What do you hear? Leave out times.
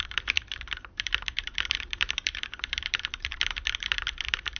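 Continuous fast typing on a Noxary 378 mechanical keyboard with Gateron Ink switches lubed with Krytox 205g0, a 5mm polycarbonate plate on a gasket mount, and GMK keycaps: a dense stream of deep but poppy keystrokes, broken by a few brief pauses.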